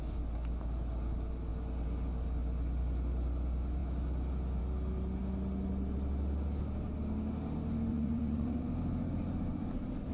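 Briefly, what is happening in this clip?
Cabin noise of a moving bus.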